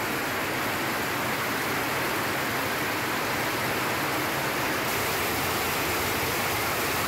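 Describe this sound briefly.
Heavy rain falling steadily on corrugated tin roofs and into a flooded yard.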